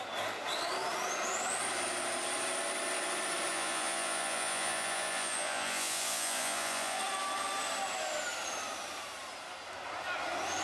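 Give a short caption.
Tatra 813 8x8 trial truck's engine working hard under load.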